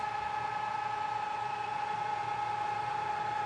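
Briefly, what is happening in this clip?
Metal lathe running, turning metal bar stock, with a steady machine whine held at a few fixed pitches.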